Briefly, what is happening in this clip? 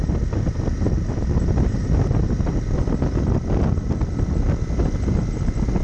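Motorcycle engine running at a steady cruise, heard from on board the moving bike, with wind and road noise mixed in.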